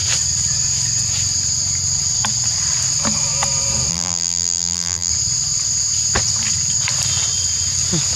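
Steady high-pitched drone of insects in the forest, two pitches held without a break, with a few soft clicks scattered through it.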